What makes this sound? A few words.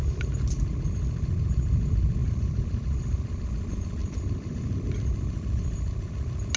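spoon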